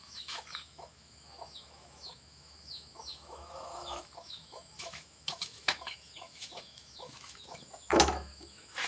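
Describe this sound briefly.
Chickens clucking off and on in the background over a faint, steady high-pitched whine. Three louder short bursts of handling noise against a plastic drum come as it is measured with a tape measure and marked.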